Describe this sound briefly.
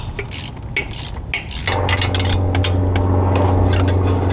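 Hand tools clicking and clinking on metal while loosening exhaust manifold bolts.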